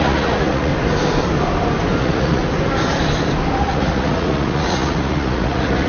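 Steady rumble of a moving walkway and airport concourse ambience, with a short high hiss that comes back about every two seconds.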